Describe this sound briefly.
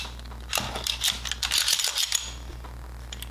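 Sharp plastic-and-metal clicks and clacks from handling a Glock 19 pistol and its magazine.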